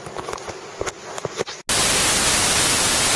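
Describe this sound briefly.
Surf and wind on the beach, with a few knocks as the camera meets the sand.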